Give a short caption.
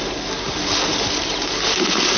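Rustling in tall dry grass.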